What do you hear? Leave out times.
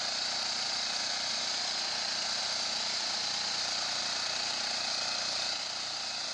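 Small engine of a walk-behind power reaper running steadily while the machine cuts standing crop, with a few abrupt shifts in level.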